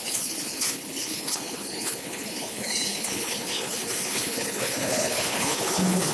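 Steady hissing street ambience with a few sharp clicks in the first couple of seconds and a brief faint voice near the end.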